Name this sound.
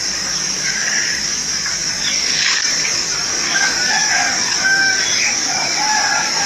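rooster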